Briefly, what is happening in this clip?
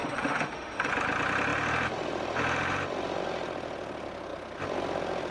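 Birds chirping steadily.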